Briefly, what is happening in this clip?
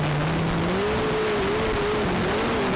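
Grasstrack racing sidecar engine at race pace, heard from onboard over a dense rushing of wind and track noise.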